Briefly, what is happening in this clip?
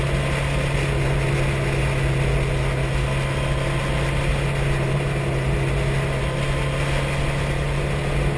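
Sport motorcycle engine running steadily at cruising speed, heard from a camera mounted on the bike, under a constant haze of wind and road noise.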